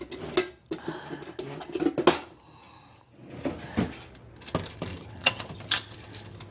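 Handling noises at a wooden office desk: a drawer being worked and small objects moved about, a string of irregular clicks, knocks and rattles. Near the end, keys rattle at the lock of a glass door.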